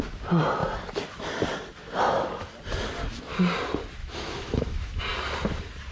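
Heavy, breathy panting of a hiker scrambling up a steep sandstone crack, one hard breath about every one and a half seconds, with short knocks and scuffs of hands and shoes on the rock.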